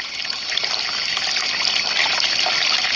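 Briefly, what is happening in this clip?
Three water jets colliding in mid-air and splashing apart: a steady hissing spray full of fine splatter, growing steadily louder.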